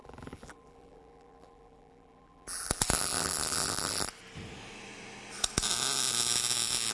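MIG welding arc from a Lincoln POWER MIG 210 MP laying tack welds on steel railing: two loud bursts of crackling arc, each about a second and a half, starting about two and a half seconds in and again about five and a half seconds in.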